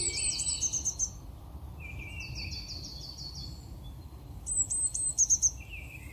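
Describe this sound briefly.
Garden songbirds singing.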